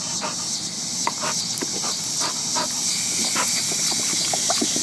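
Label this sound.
garden hose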